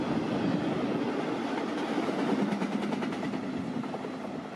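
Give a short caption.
Autorack freight cars rolling past at speed on steel rails.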